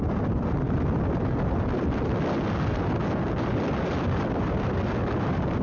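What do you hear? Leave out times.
Strong wind blowing against the microphone.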